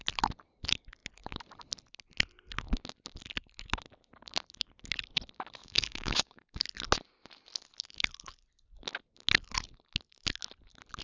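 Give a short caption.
Intense ASMR 'ear eating' mouth sounds close to a binaural microphone: a fast, irregular run of tongue clicks and mouth smacks with brief pauses between clusters.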